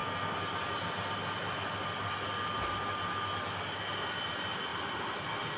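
Steady machine hum with an even hiss, carrying a few faint, unchanging high whining tones.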